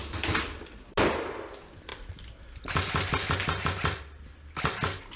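A sudden sharp bang about a second in. Then a rapid burst of about ten airsoft rifle shots, followed by a few single shots near the end.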